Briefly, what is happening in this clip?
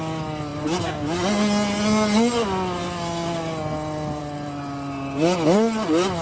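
Dirt bike engine being ridden, its pitch rising and falling with the throttle.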